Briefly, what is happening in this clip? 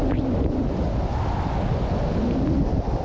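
Wind buffeting the microphone of a helmet or body camera on a skier going downhill at around 30 mph: a loud, steady rumble with a whoosh that rises and falls, mixed with skis sliding over snow.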